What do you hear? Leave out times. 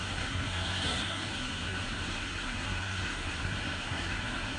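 2008 Honda CBR600RR inline-four engine holding a steady pitch at highway cruising speed under heavy wind rush.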